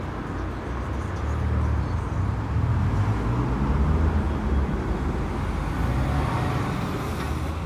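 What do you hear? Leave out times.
Road traffic at a junction, with cars and a lorry pulling away, their engines rumbling and rising in pitch as they accelerate.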